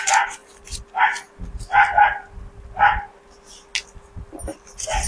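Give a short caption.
A dog barks repeatedly in short, irregular barks while scissors snip through a brown-paper parcel's wrapping and tape, with clicks and paper rustling between the barks.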